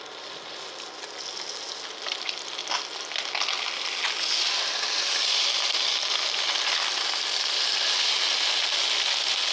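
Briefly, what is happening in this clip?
Sawara (Japanese Spanish mackerel) fillets frying in oil in a frying pan.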